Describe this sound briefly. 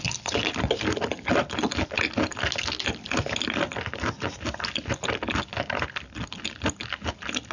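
Close-miked chewing of raw shrimp.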